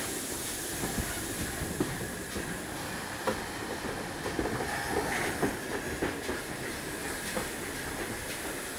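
GWR 9400-class 0-6-0 pannier tank steam locomotive 9466 on the move: a steady hiss of steam under scattered, irregular clicks of the wheels over the rails.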